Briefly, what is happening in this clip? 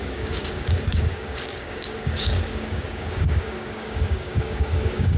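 Loose plastic building bricks clattering and clicking against each other as hands sift through a pile of them, in several short spells of rattling with dull knocks of handling between.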